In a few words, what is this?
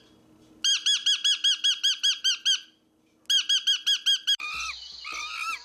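animals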